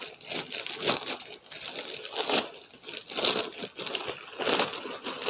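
Plastic courier mailer bag being torn open by hand: irregular crinkling and ripping of the plastic, with the loudest rips near the end.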